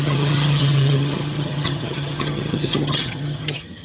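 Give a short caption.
Hands handling the wiring and plastic connectors on a CRT television's chassis board: irregular clicks, taps and rustling.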